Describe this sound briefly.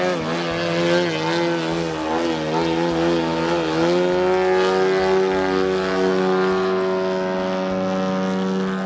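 Engine and propeller of a large radio-controlled Yak 55M aerobatic model plane hanging nose-up, its pitch wavering up and down.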